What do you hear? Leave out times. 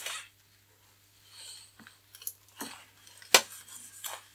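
Close handling noises: a paper tissue rubbing and rustling against a composite glider wing and nitrile-gloved hands moving, with scattered light clicks and taps.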